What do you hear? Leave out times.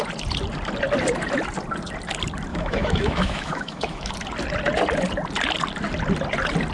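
Canoe paddle strokes in calm lake water.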